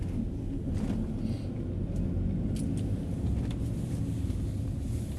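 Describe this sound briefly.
Minibus cabin noise: the engine and road make a steady low rumble, with occasional light rattles and clicks.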